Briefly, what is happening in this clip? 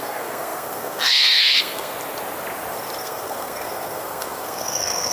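Loud harsh calls of a corvid, a magpie or Steller's jay.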